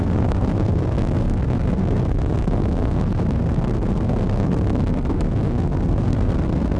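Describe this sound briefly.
Airbus A330 jet engines at takeoff power, heard from inside the cabin beside the wing during the takeoff roll: a loud, steady low rumble.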